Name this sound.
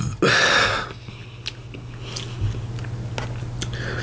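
burp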